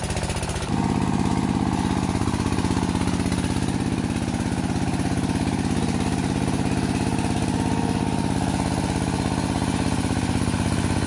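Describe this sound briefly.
Single-cylinder diesel engine of a công nông two-wheel tractor cart running steadily under heavy load while pulling a loaded trailer, with an even chugging beat and black exhaust smoke.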